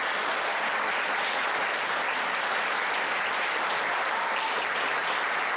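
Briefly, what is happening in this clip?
Audience applauding.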